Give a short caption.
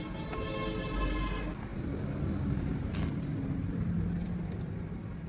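Steady background traffic noise.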